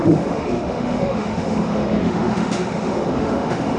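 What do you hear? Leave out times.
ATSF #2926, a 4-8-4 Northern steam locomotive, rolling slowly along the track over a steady hiss, with a few sharp clanks and knocks from its running gear and wheels at irregular intervals.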